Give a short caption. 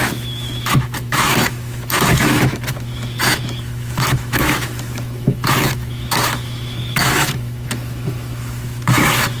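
Metal doffing pick scraped along the fine wire carding cloth of a hand-crank drum carder, lifting a blended batt of targhee wool and Angelina sparkle off the drum.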